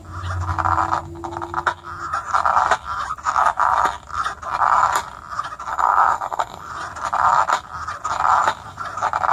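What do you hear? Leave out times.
Boston terrier chewing and gnawing a small black rubber ball toy, teeth scraping and rubbing on the rubber.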